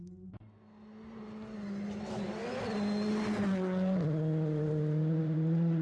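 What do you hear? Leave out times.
Race car engine held at steady high revs as it passes by.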